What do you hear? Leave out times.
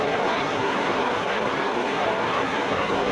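A steady hiss of background noise with no distinct events.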